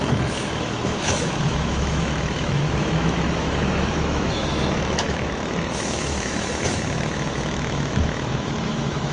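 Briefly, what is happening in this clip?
Diesel engine of a large shuttle bus running as the bus reverses slowly, with several short hisses of its air brakes.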